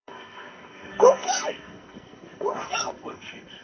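A toddler's voice making two short, high-pitched vocal sounds that glide up and down, about a second and a half apart.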